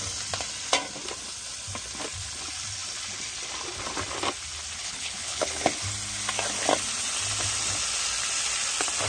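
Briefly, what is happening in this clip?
Mud crabs frying with a steady sizzle in hot oil as they are stirred, with frequent scrapes and knocks of the utensil against the pan.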